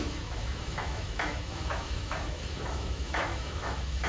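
About eight short, irregular clicks over a low steady hum, the loudest right at the start and two more strong ones later on.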